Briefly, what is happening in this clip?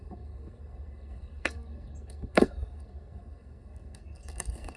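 Sharp knocks and scraping clatter as a wooden package of honeybees is handled and worked open on top of a hive box.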